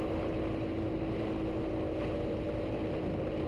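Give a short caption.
Motorboat under way at speed: a steady engine drone.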